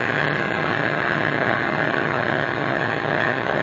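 Corded electric hair clippers with a number two guard running with a steady buzz while blending hair on a mannequin head.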